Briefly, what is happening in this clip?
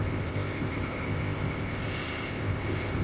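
A steady, even droning hum with a thin high whine running through it, like a fan or room machinery.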